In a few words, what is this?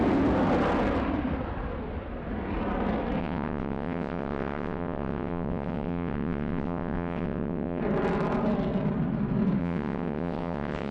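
jet engine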